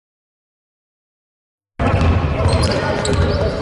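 About two seconds of silence, then the sound of a basketball practice gym in a large hall: a basketball bouncing on the court, with a couple of short high squeaks.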